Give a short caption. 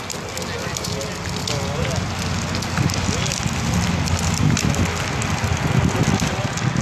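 Tires burning on the road, with irregular crackles and pops over a steady rumble of flame and wind. Voices can be heard faintly in the background.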